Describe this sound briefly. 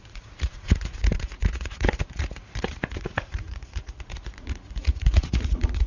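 Close-miked ASMR tapping: dense runs of quick taps and clicks.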